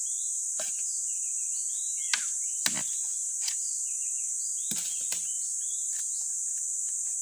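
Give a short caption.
Irregular sharp knocks and cracks of a steel crowbar prying and tapping wooden formwork boards off a concrete column.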